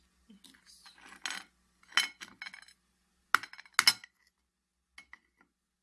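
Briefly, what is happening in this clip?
Steel spoon clinking against a ceramic plate as brittle, hollow honeycomb sugar candy is cracked and broken into pieces. It comes as a string of sharp, unevenly spaced clinks and snaps, with softer scraping between them.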